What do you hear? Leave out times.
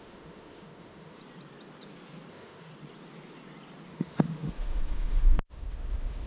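Outdoor forest ambience with faint, rapid high chirping of insects.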